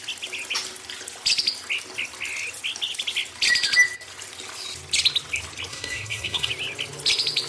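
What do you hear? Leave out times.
Songbirds singing in quick, varied phrases of chirps, trills and short falling whistled notes over a steady sound of running water.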